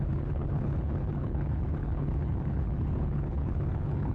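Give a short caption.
Royal Enfield Classic 350 BS6 single-cylinder engine and exhaust running under way at road speed, with wind rush on the microphone.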